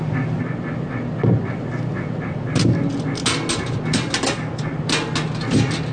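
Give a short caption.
A few dull knocks of cut Korean radish chunks shifted in a stainless-steel bowl.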